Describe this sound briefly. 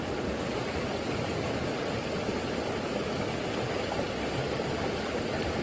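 Mountain stream rushing over rocks.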